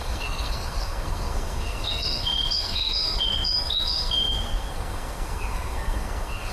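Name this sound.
songbird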